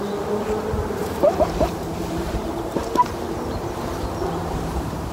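A hen being petted gives three quick, soft rising chirps about one and a half seconds in, over a faint steady hum; a single sharp click follows about three seconds in.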